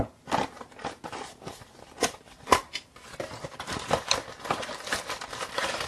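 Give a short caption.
Packaging being handled.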